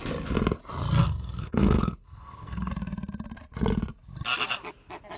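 Leopard roaring and growling in a series of about five deep, rasping calls roughly a second apart. Shorter, higher-pitched animal calls begin near the end.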